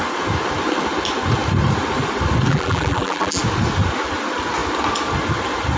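Close-up chewing of a mouthful of chicken, with a few light clicks of fingers and bones on a plate, over a steady fan-like background noise.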